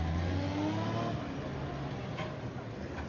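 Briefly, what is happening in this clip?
Vintage car's engine accelerating hard.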